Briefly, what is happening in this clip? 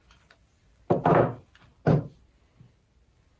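Wooden boards being handled and set down on a plywood workbench: a series of irregular wooden knocks and clunks.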